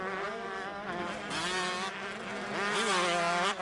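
Motocross dirt-bike engines revving on a dirt track. The pitch climbs and drops repeatedly as the throttle is opened and closed, and it is loudest about three seconds in.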